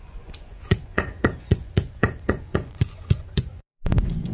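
Garlic cloves being pounded with a hand-held grinding stone on a slab: a run of about eleven sharp knocks, roughly four a second. After a brief break, a loud sudden noise starts and fades away over about a second.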